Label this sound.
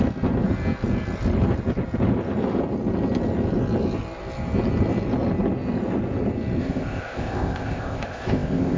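model plane engine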